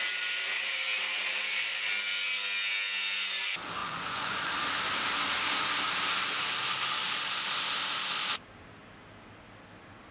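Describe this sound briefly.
Angle grinder with a cut-off wheel cutting through AEB-L steel bar stock.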